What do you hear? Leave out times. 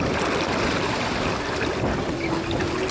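Water rushing and splashing steadily with a little crackle, the sound of a sailing boat moving through the water, with faint low tones in the background.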